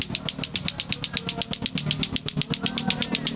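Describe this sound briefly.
Lato-lato clacker toy being swung continuously.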